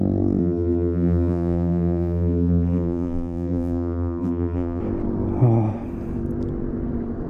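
Motorcycle engine slowing down, its pitch falling steadily as the bike decelerates and pulls over.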